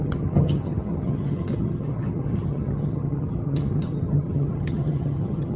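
A glass vinegar bottle being handled as its plastic screw cap is twisted off and set down on the counter: a few faint clicks and light knocks, the sharpest about half a second in, over a low steady room hum.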